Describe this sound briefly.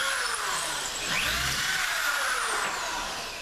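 Electric drill with a 1/8-inch wood bit drilling pilot holes into the wall.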